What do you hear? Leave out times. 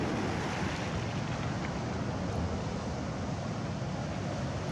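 Sea surf washing steadily, with wind on the microphone.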